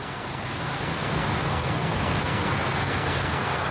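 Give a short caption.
Pressure washer wand blasting a jet of water onto concrete pavement to rinse it.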